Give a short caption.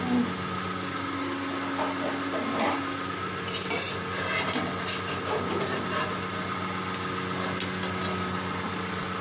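A metal spatula scrapes and clinks against a frying pan as fritters are lifted out of hot oil, over a steady sizzle.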